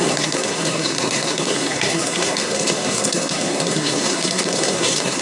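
Breaded potato balls deep-frying in a pot of hot oil: a steady sizzle full of small crackles and pops, with one slightly sharper pop about two seconds in.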